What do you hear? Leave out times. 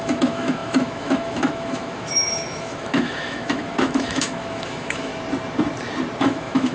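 Hand screwdriver working screws out of the bottom panel of a Sony CMT-HPZ9 mini hi-fi: irregular small clicks and knocks, a dozen or so, as the tip seats in and turns the screw heads.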